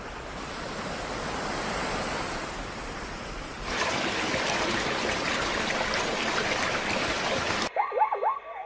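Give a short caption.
Steady rushing river water.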